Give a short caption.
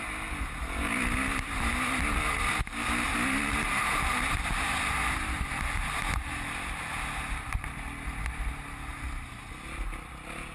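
Dirt bike engine under way, its pitch climbing and dropping again and again as the rider rolls on and off the throttle, with wind rumbling on the microphone.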